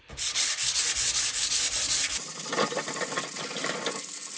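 Hand sanding with a 320-grit sanding block on a painted steel mower deck: repeated back-and-forth scraping strokes to knock down the crisscross pattern in the paint.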